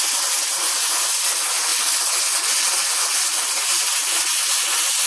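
Wire-fed MIG welding arc on an ATI CW3 converter welding machine, a steady crackling hiss as it lays a continuous seam weld around the turning torque converter.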